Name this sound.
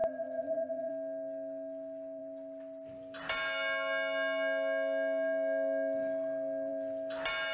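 church bell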